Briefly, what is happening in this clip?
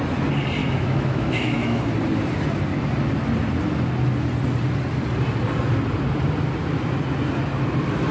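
Steady low background rumble with indistinct voices mixed in.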